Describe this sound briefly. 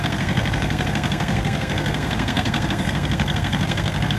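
Yanmar YM1300D compact tractor's diesel engine running steadily as the tractor drives slowly.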